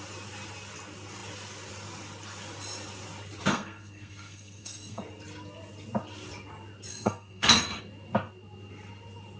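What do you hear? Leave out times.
Scattered knocks and clicks of a knife on a plastic cutting board and of dishes being handled while a kiwi is sliced.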